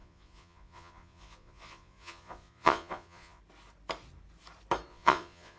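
Metal spoon clinking and scraping against a ceramic bowl while mashing softened butter into brown sugar and cinnamon. Quiet scraping is broken by a few irregular sharp clinks, the loudest about three seconds in and twice near five seconds.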